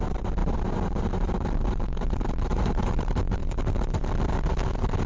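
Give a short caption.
Steady low engine and exhaust drone of a straight-piped Ford 6.0 Powerstroke diesel pickup cruising, heard from inside the cab with road noise.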